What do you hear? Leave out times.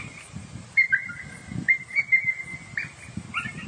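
Coyotes yipping and barking.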